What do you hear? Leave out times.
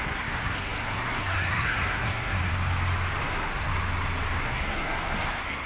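A motor vehicle engine running steadily.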